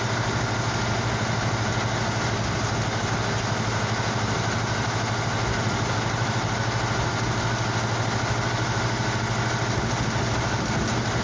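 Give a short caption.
Praga V3S truck's air-cooled six-cylinder Tatra diesel running steadily under way, heard from inside the cab, with a strong steady low hum.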